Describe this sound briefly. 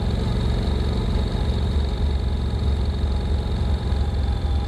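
Motorcycle engine running at a steady, gently wavering pitch.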